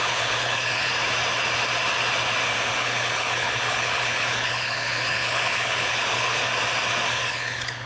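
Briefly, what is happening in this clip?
Electric heat gun running steadily, blowing hot air to shrink heat-shrink tubing over a wire end.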